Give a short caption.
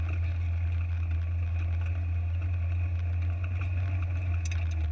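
Side-by-side UTV engine running under way with a steady low drone.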